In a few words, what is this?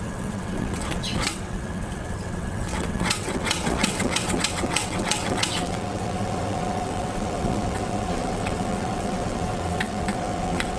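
hammer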